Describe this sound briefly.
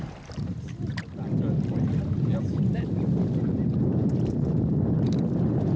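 Wind buffeting the microphone over choppy lake water slapping around a fishing boat, a steady rough rumble with a few small clicks.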